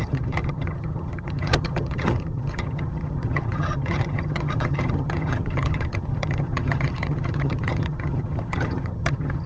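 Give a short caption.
Wind rushing over the camera microphone and the rattle and knocks of a mountain bike running fast down a rough, rocky singletrail.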